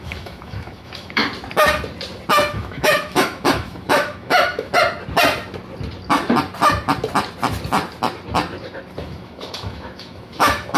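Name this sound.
squeaky toy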